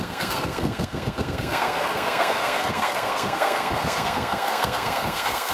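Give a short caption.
A train of KiHa 40 and KiHa 54 diesel railcars running on the line.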